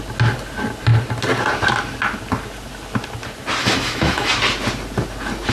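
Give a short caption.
Lever-type can opener of a Victorinox Bantam Swiss Army knife's combination tool cutting around the rim of a tin can lid.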